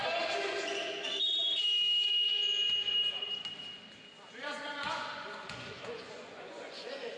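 A steady high-pitched signal tone, about a second and a half long, in a basketball hall, with players' voices calling before and after it.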